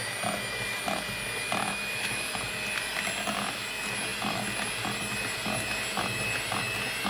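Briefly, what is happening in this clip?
Electric hand mixer switched on and running steadily, its wire beaters churning through a thick creamy mixture in a bowl.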